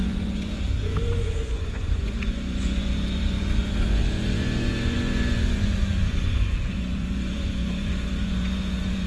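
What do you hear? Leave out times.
ATV engine running while riding a rough dirt trail. Its pitch rises and falls several times as the throttle opens and eases off, over a low rumble.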